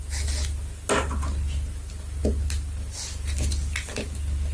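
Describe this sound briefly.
Hands pressing and smoothing a paper-and-plastic cover sheet down onto a diamond painting canvas.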